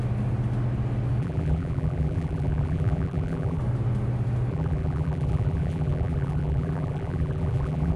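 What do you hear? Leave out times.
Bus heard from inside the cabin while driving along, with a steady low drivetrain hum.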